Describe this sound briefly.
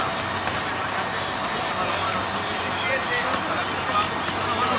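Several people's voices calling out and talking at a distance, over steady outdoor background noise.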